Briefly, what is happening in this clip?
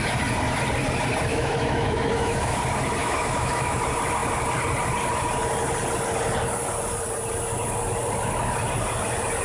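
Heavy truck engine running steadily, with a steady tone over the rumble.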